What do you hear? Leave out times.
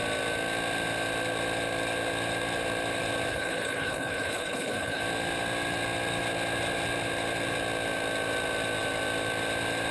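Onboard sound of a small racing kart's engine running hard at race speed: a loud, steady drone whose pitch dips slightly and climbs back several times through the corners.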